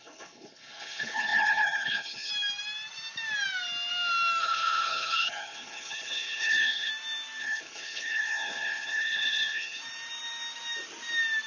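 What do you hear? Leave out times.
Handheld electric plunge router running with a high whine as its spinning bit cuts into a wooden slab. The pitch sags and recovers several times as the bit takes heavier load.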